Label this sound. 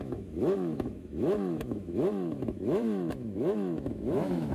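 motorcycle exhaust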